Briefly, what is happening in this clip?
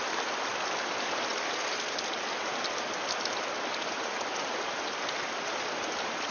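Fast river current churning through a narrow rock channel: a steady rushing hiss of whitewater.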